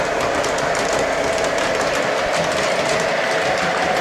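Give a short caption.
O gauge model diesel locomotive running on three-rail track, with a steady motor hum and light clicking of wheels over the track.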